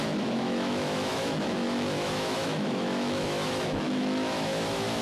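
Tuned Honda CB500 engine on a rolling-road dyno, running hard under throttle during a power run. Its pitch climbs in repeated rising sweeps, each broken by a short dip about once a second.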